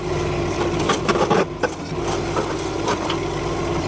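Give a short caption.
NT18K mini excavator's diesel engine running steadily as the arm works.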